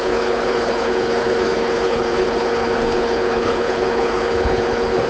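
Loud, steady machine noise with a constant whine from the compressed-air moling rig (air compressor driving a pneumatic mole) working while the new plastic water pipe is pulled through underground.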